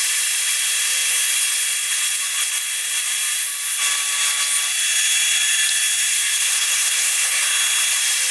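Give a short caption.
Benchtop milling machine drilling and end-milling a pocket in a steel block while a shop vacuum sucks the chips from the cut.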